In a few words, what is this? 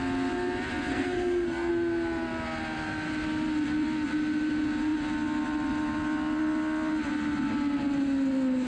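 motorcycle engine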